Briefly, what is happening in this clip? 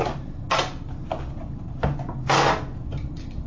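Plastic shrink-wrap crinkling and tearing as a sealed hockey card box is unwrapped, with irregular clicks, taps and knocks as the box is handled and opened.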